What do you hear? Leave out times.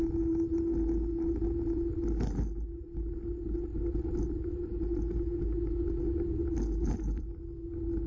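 Ride noise from a camera mounted on a bike moving along a paved road: low wind and road rumble under a steady hum.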